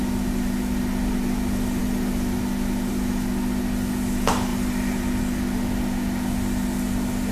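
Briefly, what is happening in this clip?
Fingertips and nails rubbing and stroking bare skin, faint under a steady low hum.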